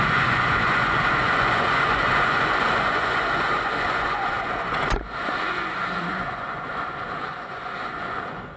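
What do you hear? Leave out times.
Wind rush and engine noise of a motorcycle riding at highway speed, picked up by a camera on the bike or helmet.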